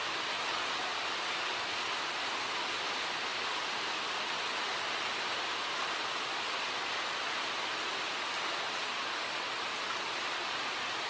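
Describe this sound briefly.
A steady, even rushing hiss at a constant level, with no distinct events standing out.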